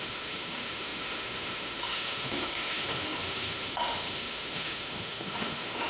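Pumpkin pieces sizzling as they are sautéed in a pan with fried calabresa sausage and seasoning, stirred with a utensil that knocks against the pan a few times, once sharply about three and a half seconds in.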